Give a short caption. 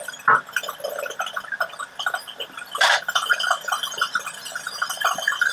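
Shrimp sizzling and crackling in a stainless steel wok as they are stirred with a plastic spatula.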